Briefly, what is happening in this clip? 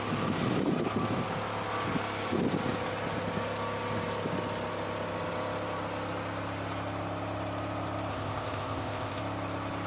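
Citroën HY van's engine idling steadily.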